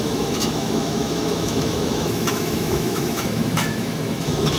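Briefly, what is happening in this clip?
Busy kitchen noise: the steady running noise of gas-fired fish steamers and the extractor hood, with a few sharp clinks of steel plates and background voices.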